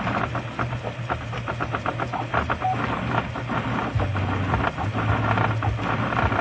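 RepRap 3D printer running a print, its stepper motors, including the extruder's metal gearhead stepper, humming in low tones that shift as the moves change, with quick ticking throughout.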